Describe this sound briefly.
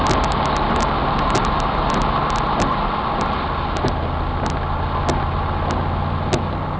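Vehicle driving through floodwater on the road, heard from inside.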